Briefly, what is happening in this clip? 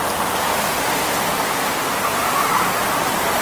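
Fuel pump dispensing petrol into a Bajaj Pulsar motorcycle's tank: a steady rushing hiss.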